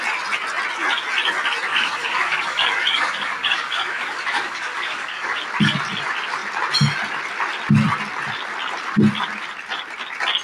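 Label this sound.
applause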